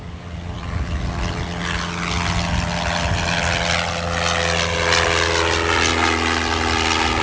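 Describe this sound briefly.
Piston-engine propeller airplane droning steadily as it flies past, the drone sweeping down and back up in pitch.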